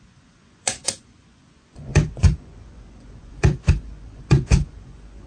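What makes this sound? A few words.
alarm clock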